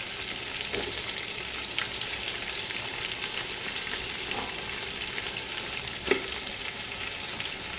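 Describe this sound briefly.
Sliced onions frying in hot oil in a nonstick pot, a steady sizzle with scattered clicks and scrapes from a spatula stirring them.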